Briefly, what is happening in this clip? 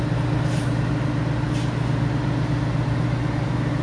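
Lincoln conveyor pizza oven running, its blower fans giving a steady low hum.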